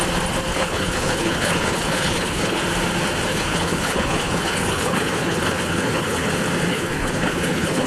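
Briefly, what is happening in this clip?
Kubota DC-105X combine harvester's diesel engine and machinery running, a steady drone with a few held tones and no break.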